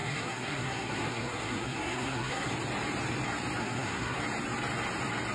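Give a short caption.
Tissue paper printing and converting machine running, the paper web feeding through its ink and guide rollers: a steady, dense mechanical running noise.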